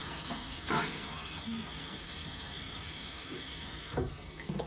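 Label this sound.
water tap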